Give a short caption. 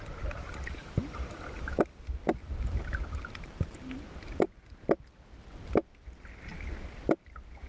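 Low underwater rumble of moving water.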